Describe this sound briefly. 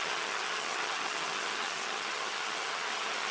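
Shallow, rocky river rushing steadily over stones in small riffles: an even, unbroken hiss of fast water.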